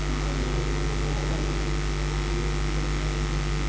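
Steady electrical mains hum with a hiss over it, from the microphone and recording chain.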